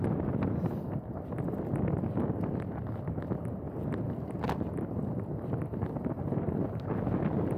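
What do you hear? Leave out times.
Steady wind buffeting the microphone of a camera on a moving bicycle, with occasional short sharp knocks.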